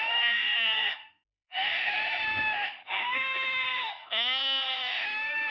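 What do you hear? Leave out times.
Goats bleating over and over, one quavering cry right after another, loud and almost without pause, broken several times by sudden short silences.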